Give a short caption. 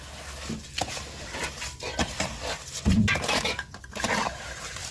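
Irregular knocks, clinks and rustles of things being handled and set down.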